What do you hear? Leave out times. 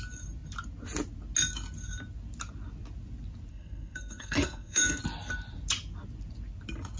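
Close-up chewing of kiwi fruit, mixed with a metal spoon clinking against a glass bowl several times.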